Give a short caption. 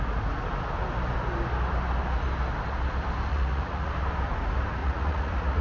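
Steady city street noise of car traffic going by, with a deep low rumble.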